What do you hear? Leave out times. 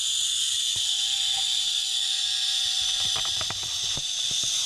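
Zipline trolley pulleys running along a steel cable at speed: a steady high whine with a fainter lower tone that slowly rises and falls. Wind buffets the microphone underneath.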